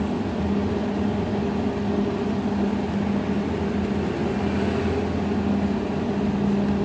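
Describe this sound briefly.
Steady low machine hum.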